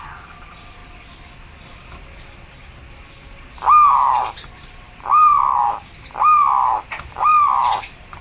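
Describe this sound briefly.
Zebra dove (local perkutut) calling with short rippling coos.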